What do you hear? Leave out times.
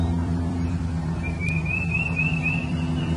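A steady low hum.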